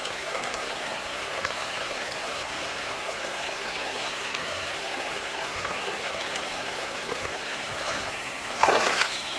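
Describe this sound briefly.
Shallow river water running steadily, with occasional short splashes and sloshes of feet wading through it.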